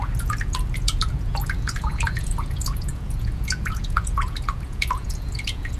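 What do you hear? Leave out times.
Water from the bamboo spout of a shrine purification basin (temizuya) dripping and splashing into the stone basin, with many irregular drops over a low steady rumble.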